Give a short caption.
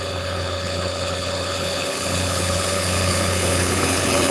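New Holland T7070's overboosted 6.7-litre NEF six-cylinder diesel running through an open exhaust pipe.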